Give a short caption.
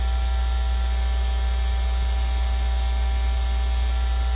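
Steady low electrical hum with hiss and a few faint steady tones, unchanging throughout.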